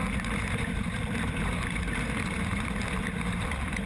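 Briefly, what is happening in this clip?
Nissan VQ35 3.5-litre V6 engine of a Chenowth off-road racing buggy running hard at racing speed on a dirt track, heard from on board over steady wind and road noise.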